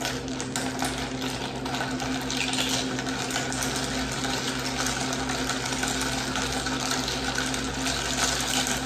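Spoon stirring iced coffee in a glass mug: ice and spoon clinking against the glass in quick, uneven clicks over the swirl of liquid, stopping near the end.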